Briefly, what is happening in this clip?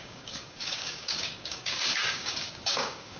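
Tape measure being pulled out and laid across a paper pad: a few sharp clicks.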